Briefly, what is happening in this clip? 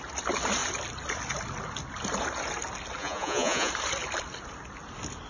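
Water splashing and swirling as a hooked wels catfish rolls and thrashes at the surface.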